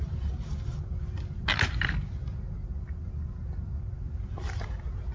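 Camping gear being handled: one loud, sharp click about one and a half seconds in, a softer click right after it, and a brief rustle near the end.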